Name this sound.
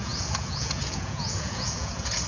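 forest ambience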